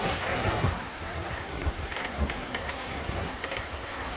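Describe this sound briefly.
Strong wind buffeting the microphone and rough water rushing past the hull of an F31 trimaran sailing hard in a breeze, with intermittent creaking from the double-reefed mainsail.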